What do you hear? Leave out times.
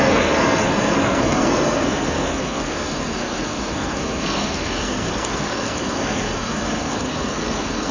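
Automated overhead gantry robot with a vacuum lifter travelling along its rails: a steady high-pitched drive whine over a mechanical rumble.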